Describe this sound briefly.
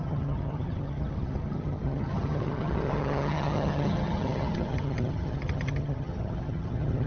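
Car engine and road noise heard inside the cabin while driving. The engine note rises and drops back several times as the car accelerates and changes gear.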